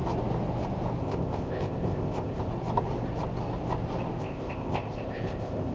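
Hand tool working a seized exhaust manifold bolt back and forth in a cast-iron cylinder head: faint scraping, small metal clicks and a few short squeaks as the bolt creeps a little at a time.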